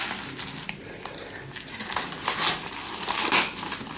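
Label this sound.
plastic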